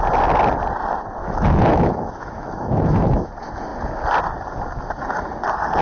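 Wind rushing over the microphone of a skier's camera during a downhill run, mixed with skis sliding on snow. The noise swells and eases in surges every second or two.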